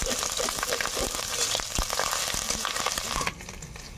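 Onions, green chillies and goat offal sizzling in hot oil in an iron kadai, stirred with a flat metal spatula that scrapes and clinks against the pan. The sizzling cuts off abruptly near the end.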